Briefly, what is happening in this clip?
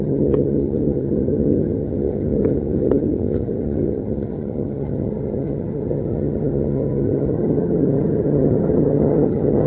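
Volvo L110F wheel loader's diesel engine running as the machine drives, heard from inside the cab.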